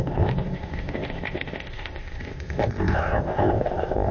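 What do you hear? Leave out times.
Underwater water noise heard through an action camera's housing as a freediver swims down: a muffled rumble and gurgle of moving water, with frequent small knocks and clicks.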